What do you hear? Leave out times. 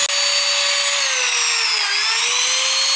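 Angle grinder with a sanding disc rubbing faintly against wood.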